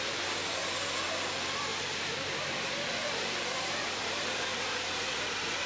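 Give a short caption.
Several 1/8-scale RC truggies racing on an indoor dirt track: a loud, steady mix of their motors and tyres that goes on without a break. A voice runs in the background.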